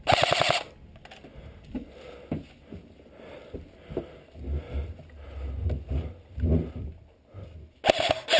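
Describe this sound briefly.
Airsoft rifle firing on full auto in short rapid bursts.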